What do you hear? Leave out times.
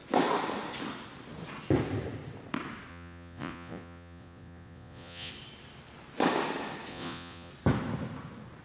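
Tennis serves in an echoing indoor hall.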